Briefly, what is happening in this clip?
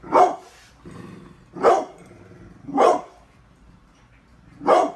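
Brindle pit bull barking.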